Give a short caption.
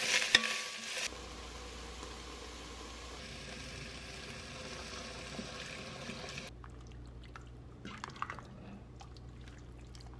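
Diced carrot, celery and onion sizzling in oil in a Le Creuset enamelled cast-iron Dutch oven, with knocks and scrapes of stirring against the pot.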